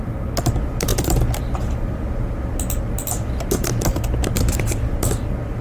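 Computer keyboard typing: faint, irregular key clicks in short runs with pauses between them, over a faint low hum.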